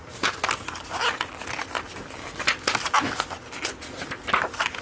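Paper CD booklet pages being turned and handled, rustling in short irregular strokes with a few sharper ticks.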